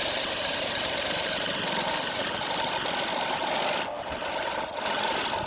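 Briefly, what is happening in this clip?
Turning tool cutting a spinning wooden disc on a wood lathe: a loud, steady, rough scraping and shearing noise under the lathe motor's hum.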